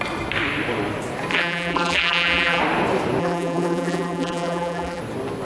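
Sharp clicks of carom billiard balls striking one another in a large hall with some echo. There are several, and the loudest is a pair a little over two seconds in, over a steady murmur of voices.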